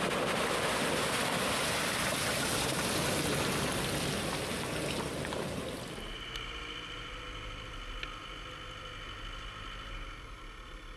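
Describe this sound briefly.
Jeep Wrangler JK driving through a muddy pond: engine running under a heavy wash of splashing water and wind noise.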